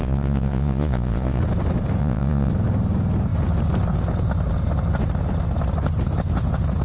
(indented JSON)
{
  "title": "The Circuit Office, Oliver's Mount, Olivers Mount, Scarborough, UK - a lap of oliver's mount ...",
  "date": "2022-08-12 14:45:00",
  "description": "a lap of oliver's mount ... on a yamaha xvs 950 evening star ... go pro mounted on sissy bar ... re-recorded from mp4 track ...",
  "latitude": "54.26",
  "longitude": "-0.41",
  "altitude": "95",
  "timezone": "Europe/London"
}